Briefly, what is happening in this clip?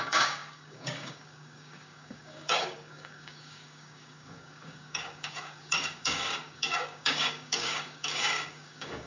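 A spoon stirring minced garlic frying in olive oil in a non-stick frying pan.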